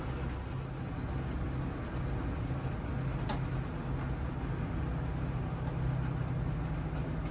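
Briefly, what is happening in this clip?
Steady low rumble of a vehicle in motion, with a few faint clicks and ticks over it.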